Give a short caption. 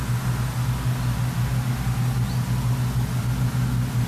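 John Deere 1188 combine harvester running while cutting wheat: a steady low engine drone with a fast low pulse beneath it, holding even throughout.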